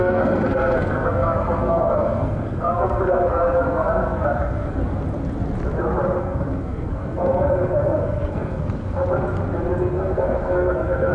Ciudad Salitre, Bogotá, Colombia - Terminal de transporte Bogotá
Señor usuario no se deje engañar compre su tiquete......
12 May